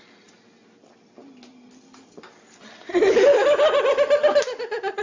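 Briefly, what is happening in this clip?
A person laughing loudly close by: a quiet room.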